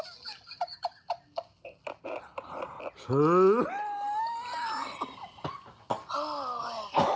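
A person laughing hard in short gasps, then a long drawn-out 'oh' about three seconds in.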